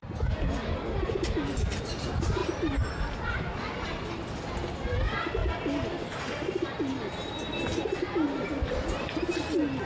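Domestic pigeons cooing over and over, with higher chirps from small birds. A few dull thumps come in the first three seconds.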